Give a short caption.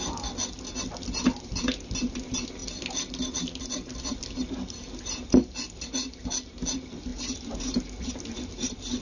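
Scraping the singed skin of a pork trotter clean in quick repeated strokes, with a few louder knocks against it.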